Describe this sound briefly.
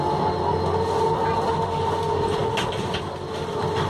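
City bus in motion heard from inside the passenger cabin: a steady drone from the engine and drivetrain, with a whine and sharp rattles from the interior fittings.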